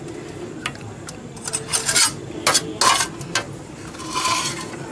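Light clinks and taps on a stainless steel plate as food is handled, a cluster of sharp clicks between one and three and a half seconds in, then a brief scraping rustle near the end.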